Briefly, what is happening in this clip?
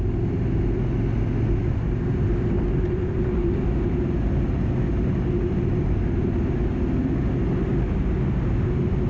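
2017 Harley-Davidson Road King's Milwaukee-Eight 107 V-twin with its stock exhaust, running steadily at cruising speed. It is recorded by a camera's built-in mic behind the windshield.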